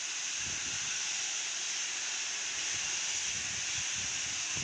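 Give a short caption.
Steam locomotive 3801, a NSW C38 class Pacific, blowing off steam.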